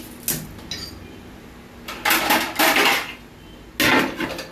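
Kitchenware clattering on a counter: a few knocks and scrapes near the middle, then the loudest, sharpest clatter about four seconds in as a plastic plate and a knife are brought down onto the counter.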